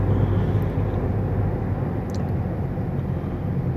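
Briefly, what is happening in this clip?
Car engine and road noise heard from inside the cabin while driving.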